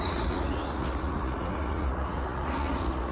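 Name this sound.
bird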